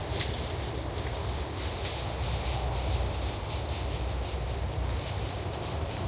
Counrtyside - sunny 2019-12-07 14-56-21
Dog passing by, country side field recording, sunny day
field, dog, sunny, recording, ambient